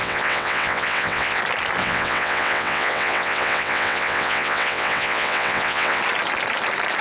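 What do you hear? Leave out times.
Audience applauding steadily, a dense even clapping throughout.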